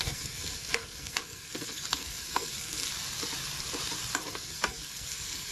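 Onions, chillies, carrots and soaked moong dal frying in oil in a metal kadai, a steady sizzle, while a metal spatula stirs them with irregular scrapes and clicks against the pan.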